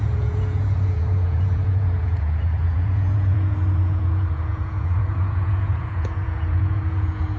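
Steady low rumble of wind on the microphone, with the faint, steady hum of a small RC plane's electric motor and propeller flying overhead.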